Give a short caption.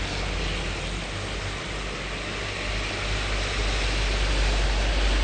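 Road traffic passing on wet asphalt: tyres hissing on the rain-soaked road under the rumble of truck and motorcycle engines.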